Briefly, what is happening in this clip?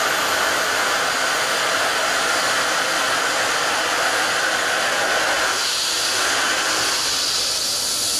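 Eurocopter EC135 helicopter's twin turboshaft engines and main rotor spooling up.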